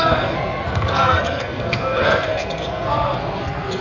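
A basketball being dribbled on a hardwood court, with about four short sneaker squeaks from players cutting, over a constant murmur of crowd voices in the arena.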